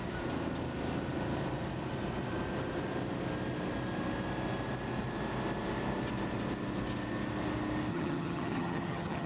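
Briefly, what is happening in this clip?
Car engine and road noise heard inside the cabin.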